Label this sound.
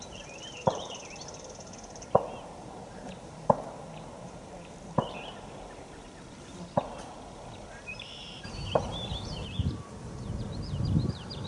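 train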